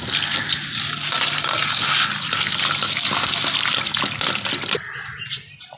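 Water poured from a steel cup into a steel bowl of cauliflower florets, splashing as hands rub and turn the florets to wash them, with small knocks against the bowl. The splashing stops abruptly about four and a half seconds in.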